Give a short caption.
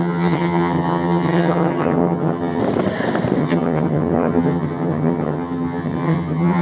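A 4x4 off-road vehicle's engine revving up and down again and again under load.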